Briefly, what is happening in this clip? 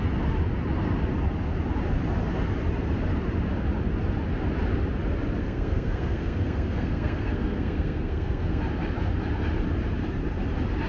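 Steady outdoor city ambience: a continuous low rumble with no distinct events standing out.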